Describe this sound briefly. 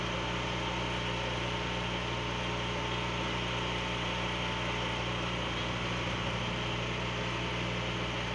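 An engine idling steadily: a constant low hum that holds the same speed throughout.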